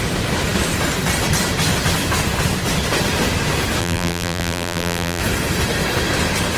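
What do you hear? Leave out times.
Freight train of loaded coal hopper cars rolling steadily past: a continuous low rumble with the wheels clicking over the rail joints.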